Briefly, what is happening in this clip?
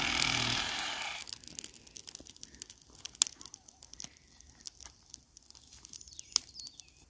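Gorse and broom burning on a brush fire, crackling with scattered sharp pops.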